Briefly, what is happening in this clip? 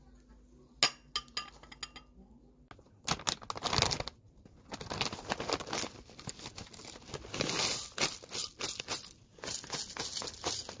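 Packaging crinkling and rustling while granola, nuts and cacao nibs are poured and sprinkled into a glass bowl, with small pieces clicking against the glass.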